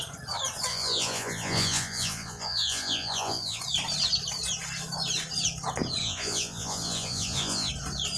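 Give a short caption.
Many birds chirping together.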